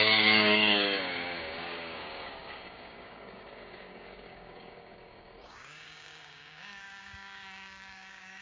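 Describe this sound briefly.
Traxxas Nitro Rustler RC truck's Pro.15 two-stroke nitro engine running.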